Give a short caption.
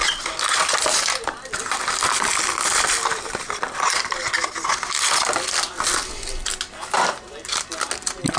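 Plastic shrink wrap and packaging on trading-card boxes being torn and crinkled by hand, an irregular run of crackles and rustles.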